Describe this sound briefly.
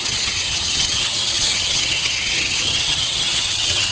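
H0-scale live-steam model locomotive running round its track: a steady hiss and whir.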